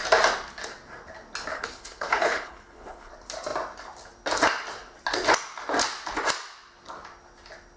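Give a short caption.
Dog working a wooden Dog Brick treat puzzle with nose and paw: its sliding blocks knock, clack and scrape irregularly against the board.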